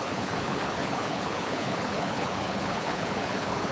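Itema rapier weaving looms running in a weaving shed: a steady, dense machine noise.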